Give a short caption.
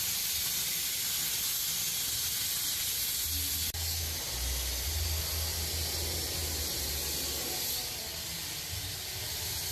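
Loud, steady hiss of a power cutter slicing through steel at the rear frame of a Jeep Wrangler JL, cutting off the factory suspension mounts to fit a long-arm kit.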